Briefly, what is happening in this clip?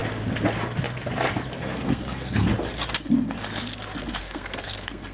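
Pigs feeding from bowls: a dense, irregular run of short chewing, snuffling and clacking noises.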